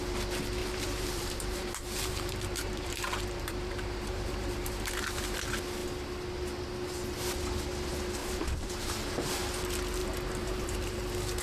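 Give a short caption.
Food-stall work sounds: a steady equipment hum with low rumble under it, and many scattered clicks and knocks of handling and utensils.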